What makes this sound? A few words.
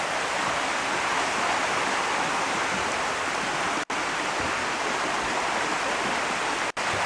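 water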